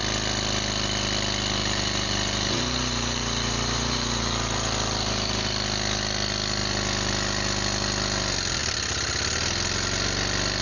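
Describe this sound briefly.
Small gasoline engine of a hookah diving air compressor running after a carburettor cleaning.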